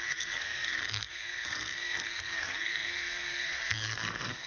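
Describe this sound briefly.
Handheld electric fish scaler running as it scrapes the scales off a large sheepshead.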